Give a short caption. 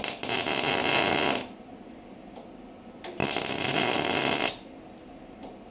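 Electric arc welding a bracket into a car body.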